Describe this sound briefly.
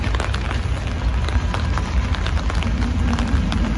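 Light rain pattering, with many scattered sharp drop ticks over a steady low rumble.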